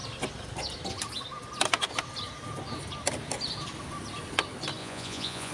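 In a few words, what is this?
boombox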